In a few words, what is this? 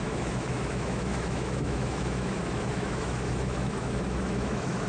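boat engine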